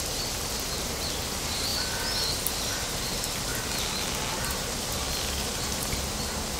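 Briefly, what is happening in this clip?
Forest ambience.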